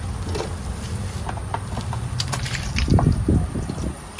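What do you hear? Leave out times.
Plastic clicks and knocks from a brush cutter's fuel tank being opened and its fuel line and filter pulled out through the filler.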